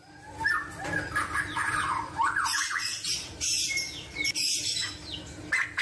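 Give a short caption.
Caged male quail and other cage birds calling: bursts of short, falling chirps and squawks with brief pauses between them, over a low steady hum.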